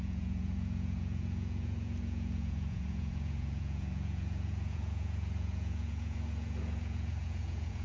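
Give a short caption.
Austin-Healey 100/6's 2.6-litre straight-six engine idling steadily.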